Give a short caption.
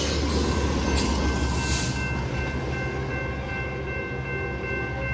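Metrolink commuter train of bilevel coaches passing.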